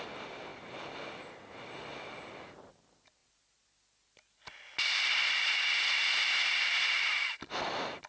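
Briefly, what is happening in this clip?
Breathing through an MBU-12 oxygen mask: three long, noisy breaths.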